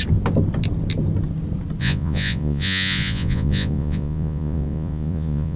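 Fishing reel working in short, irregular noisy bursts while a hooked fish is fought on a bent rod, over a steady low rumble of the boat's idling engine.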